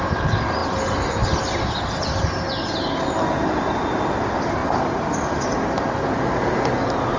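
Small birds chirping, mostly around one and a half to two and a half seconds in, over a steady low outdoor rumble.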